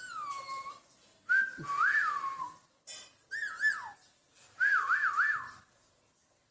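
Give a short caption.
Whistling.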